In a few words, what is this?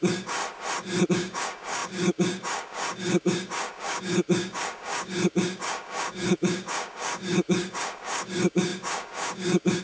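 breath blowing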